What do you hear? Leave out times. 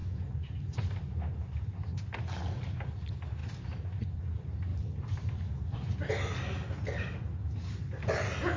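Indoor sports hall ambience: a steady low hum with scattered small knocks and shuffling footsteps.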